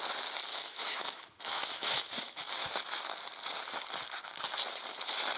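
Tissue paper and bubble wrap crinkling and rustling as hands rummage through packing in a cardboard box: a busy run of sharp crackles, loudest near the end.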